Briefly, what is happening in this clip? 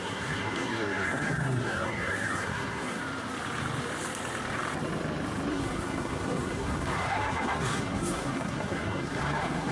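Steady low engine rumble of an idling vehicle.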